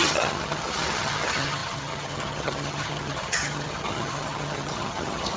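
Steady rain hiss that starts abruptly, with a single faint click about three and a half seconds in.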